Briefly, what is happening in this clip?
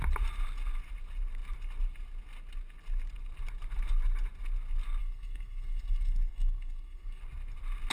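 Downhill mountain bike descending a rocky dirt trail: tyres rolling and crunching over dirt and loose rock, with a steady low rumble and several sharp knocks from the bike over rough ground.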